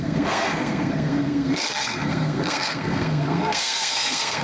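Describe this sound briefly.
Ducati 899 Panigale's 898 cc Superquadro twin, fitted with an Austin Racing aftermarket exhaust, revved hard while standing.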